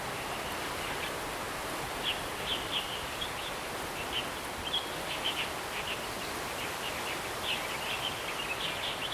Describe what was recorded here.
Stream flow sound, Birds singing, Zoom H2n MS+XY